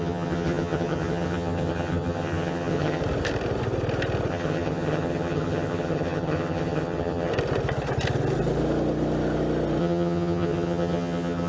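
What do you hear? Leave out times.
Motorcycle engine running while riding.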